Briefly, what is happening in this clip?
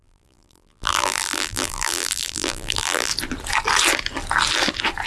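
Close-miked eating.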